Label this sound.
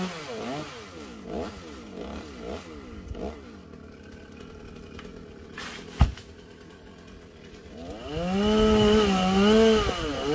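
chainsaw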